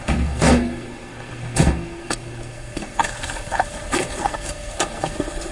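Handling of a microwave oven on a workbench: a sharp knock under half a second in, the loudest sound, and a second knock with a short ringing about one and a half seconds in. Then light scattered taps and rubbing as a paper towel wipes the casing, over a faint steady tone.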